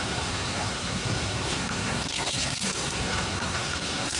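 Crunching and crackling of dry leaves and stony soil underfoot, in two short clusters, about two seconds in and again near the end, over a faint steady background hum.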